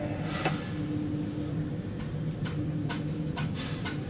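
Steady machinery hum inside a tower crane cab, with a faint tone that comes and goes and scattered light ticks.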